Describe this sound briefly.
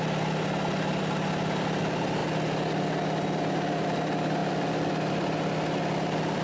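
Light aircraft's piston engine and propeller running at takeoff power, heard inside the cockpit during the takeoff run and climb-out, a loud steady drone.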